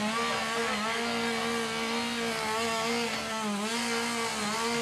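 Two-stroke chainsaw engine held at high revs: a steady high-pitched drone that dips briefly in pitch a few times, then dies away at the very end.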